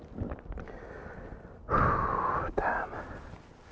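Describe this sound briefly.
A man groaning and breathing hard in pain.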